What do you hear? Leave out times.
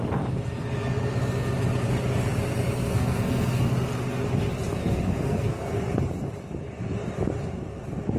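Personal watercraft engine running at high revs to drive a Jetovator's water jets through its hose: a steady engine drone mixed with the rush of spray.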